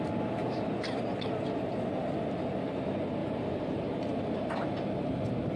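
Steady running noise of a standing electric locomotive, with a few sharp metallic clinks as a worker handles the coupler and brake hose connections between locomotive and coach, two of them about one and a half seconds in and one near the end.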